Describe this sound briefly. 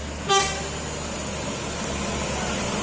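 Heavy diesel buses and a truck driving past, engines working under load and growing louder as they approach.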